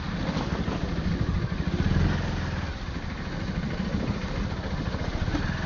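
Motorcycle engine running at low speed with a steady, fast-pulsing low rumble while the bike rides over a rough muddy dirt track; it swells slightly around two seconds in and eases a little after.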